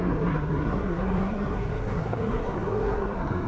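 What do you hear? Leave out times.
CFMOTO NK400's parallel-twin engine running through a Yoshimura Alpha R77 aftermarket exhaust, heard from the rider's seat on the move. The engine note climbs under throttle and drops back several times as the rider accelerates, eases off and changes gear.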